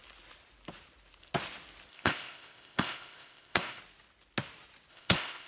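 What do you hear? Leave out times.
Knife blade chopping at the base of a thin woody stem.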